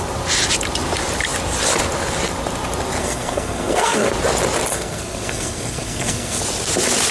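Clothing and gear rustling close to the microphone, with a few small clicks and a sharp zipper-like rasp as gear is handled. Near the end come louder scratchy rustles of footsteps through leafy brush.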